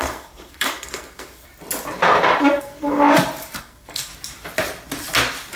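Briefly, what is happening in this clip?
Books and a laptop being set down and handled on a stone kitchen countertop: a series of knocks and thumps.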